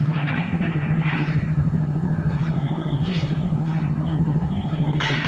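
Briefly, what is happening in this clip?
Marker pen scratching and squeaking on a whiteboard in several short strokes as words are written, over a steady low hum.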